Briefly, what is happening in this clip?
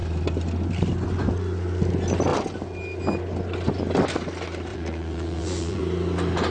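Big diesel engine of a New Holland four-wheel-drive tractor running steadily at low revs, with scattered clicks and knocks over it.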